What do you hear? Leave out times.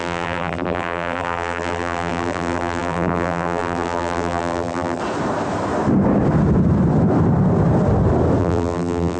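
Thunder rolling over steady rain in a thunderstorm.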